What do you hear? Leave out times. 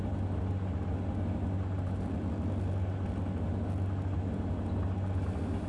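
A Hoover tumble dryer and a Samsung washing machine running side by side: a steady machine drone with a strong low hum, from the dryer's motor and fan and the turning drums. The Samsung is into its rinse after the main wash, while the Hoover is still on its main dry.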